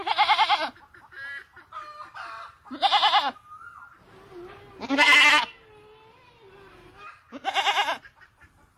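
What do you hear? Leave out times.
Two goats bleating back and forth.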